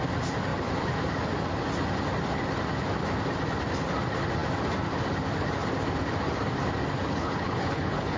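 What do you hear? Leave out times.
A GE C44-9W diesel locomotive running while standing still, its 16-cylinder engine giving a loud, steady drone.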